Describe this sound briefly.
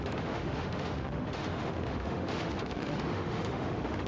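Small motor scooter engine running at cruising speed, with wind noise on the microphone throughout. The engine tone shifts a little as the rider eases off and picks up speed on the bends.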